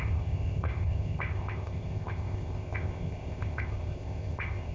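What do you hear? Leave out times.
Aquarium water filter's bubble sound.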